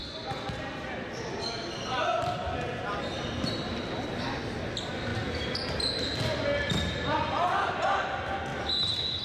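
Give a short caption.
Indoor volleyball play in a large, echoing gym. The ball is struck and bounces on the wooden court, players call out, and sneakers give repeated short, high squeaks on the hardwood.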